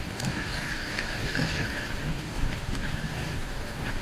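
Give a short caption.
Wind buffeting the microphone with a steady low rumble.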